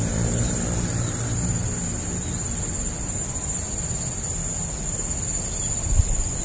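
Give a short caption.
Insects trilling continuously in two steady high pitches.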